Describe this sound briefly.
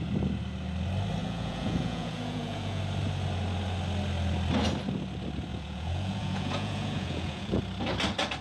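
New Holland B115B backhoe loader's diesel engine running and revving up and down repeatedly as the hydraulics raise and lower the front loader bucket. A few sharp knocks stand out along the way.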